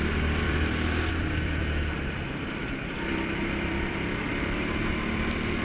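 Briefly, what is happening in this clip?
Small go-kart engine running hard, its pitch climbing in several long rises and dropping back as the kart accelerates and brakes through the corners, with wind buffeting the onboard microphone.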